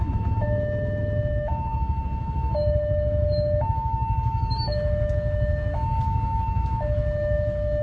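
Railway level-crossing warning alarm sounding a steady two-tone signal, a higher and a lower tone taking turns about once a second, which tells road users that a train is coming and the barriers are closing. A low traffic rumble runs underneath.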